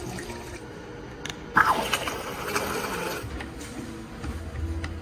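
Liquid pouring into a plastic cup. It starts suddenly about one and a half seconds in and runs for about a second and a half.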